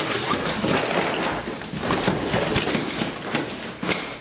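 A large cardboard box being handled and slid across a wooden workbench top, with rustling, scraping and repeated knocks.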